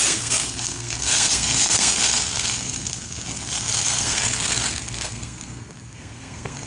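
Thin plastic shopping bag crinkling and rustling as a Ragdoll cat climbs out of it and paws and bites at it. The crinkling comes in loud, irregular bursts for about six seconds, then dies away.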